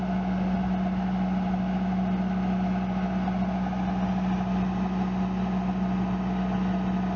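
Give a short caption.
2000 John Deere 120 excavator's four-cylinder turbo diesel engine running at a steady speed with an even, unchanging hum.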